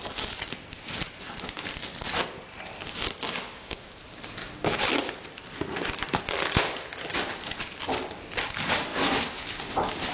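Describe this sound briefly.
Hand rubbing, scratching and picking at a taped cardboard shipping box, giving irregular scratchy rustling and crinkling with bits of tearing.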